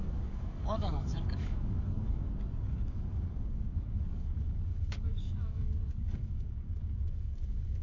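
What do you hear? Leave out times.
Vehicle engine and road rumble heard from inside the cab while driving, a heavy steady low drone with the engine note rising and falling as the vehicle speeds up and slows.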